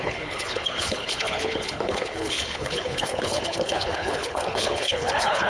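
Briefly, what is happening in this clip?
Soft tennis rubber ball being struck back and forth by rackets in a doubles rally, a string of sharp pops, with players' shouts and voices.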